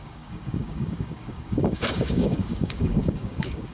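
Rustling and wind noise on a clip-on microphone as a golfer makes slow practice swings, with a short click about two seconds in and another near the end.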